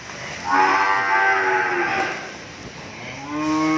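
Cattle mooing: two long calls, the first starting under a second in and lasting nearly two seconds, the second starting near the end and still going.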